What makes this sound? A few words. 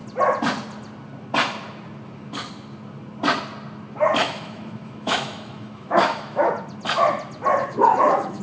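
dog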